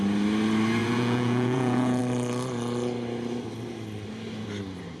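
Lada Niva off-road vehicle's engine pulling under throttle on a dirt track. Its note climbs a little for the first two seconds, then holds and fades away.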